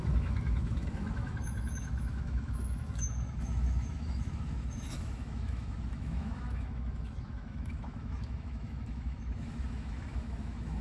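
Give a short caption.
Steady low rumble of vehicle engines and traffic.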